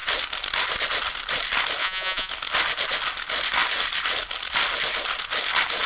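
Handled plastic making a dense, continuous crackle of rapid clicks and crinkles.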